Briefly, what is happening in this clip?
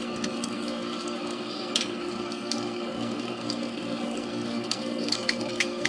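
Submersible backup sump pump running with a steady hum amid trickling, splashing water and scattered drip-like ticks. It is hesitating, running without yet pumping, because the water in the crock has dropped below its inlet.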